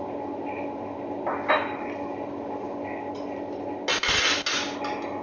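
A ceramic bowl set down on a marble countertop about three and a half seconds in: a short clatter of china on stone, with a lighter knock a couple of seconds before. A steady low hum runs underneath.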